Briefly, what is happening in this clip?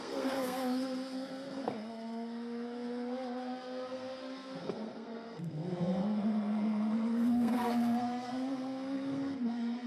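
Rally car engines driven hard as cars pass one after another, the note climbing and dropping sharply through gearshifts and lifts. There are a few brief sharp bursts along the way.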